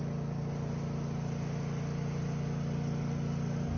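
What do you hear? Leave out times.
Leaf vacuum engine running steadily at high speed.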